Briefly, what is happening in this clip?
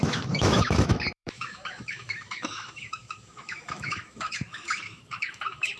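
Caged budgerigars chirping and chattering: many short, quick chirps overlapping.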